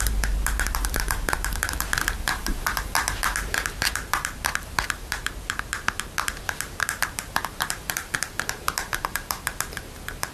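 Fingernails tapping and clicking on the plastic ear-cup fillers of white over-ear headphones, quick irregular taps several a second.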